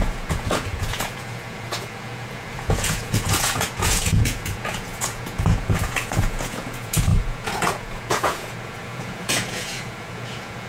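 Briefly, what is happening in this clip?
Foil trading-card packs and their cardboard box being handled.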